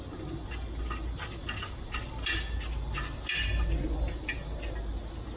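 Light clicks and taps of hand tools on an aluminium wheel rim and sealer can while a new valve stem is fitted, with two sharp clicks about two and three seconds in.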